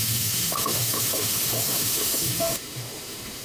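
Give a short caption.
Sliced onions sizzling in hot oil in a pressure cooker.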